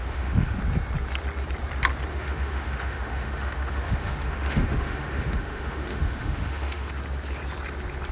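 Wind buffeting the microphone outdoors: a steady, gusty low rumble. A few light clicks come as lobster shell is handled.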